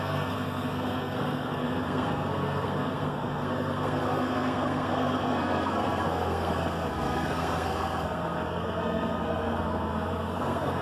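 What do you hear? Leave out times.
Vehicle engine pulling up a steep gravel road, heard from inside the cab along with steady road noise.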